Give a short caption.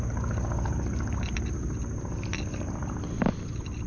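Outdoor background: a steady, high insect trill over a low rumble.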